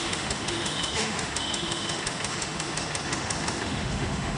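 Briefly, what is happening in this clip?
An engine idling steadily, with a fast regular ticking over the running note.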